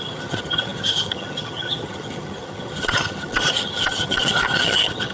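Handling noise on a handheld action camera: after a quiet stretch, a quick run of sharp clicks and knocks starts about three seconds in, as the camera is gripped and moved.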